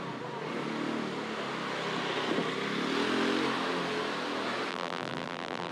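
A motor vehicle engine rising in pitch and easing off again, loudest a few seconds in, over a steady background of street noise.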